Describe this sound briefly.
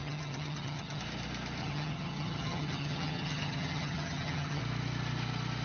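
Ecobeach self-propelled beach cleaner's engine running steadily, with an even low hum.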